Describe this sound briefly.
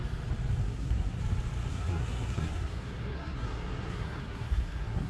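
2006 Ford Mustang GT's 4.6-litre SOHC V8 idling steadily with a deep, even rumble.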